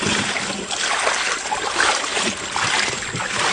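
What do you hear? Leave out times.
Water splashing and trickling as a fishing net is shaken out and its catch of fish and mud is rinsed into a plastic basket in shallow water.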